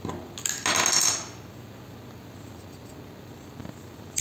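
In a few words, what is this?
metal tools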